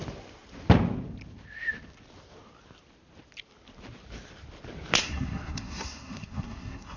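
A loose horse galloping on soft arena footing, with two sharp cracks: a loud one about half a second in and another about five seconds in, and fainter knocks between. A short high chirp comes about one and a half seconds in.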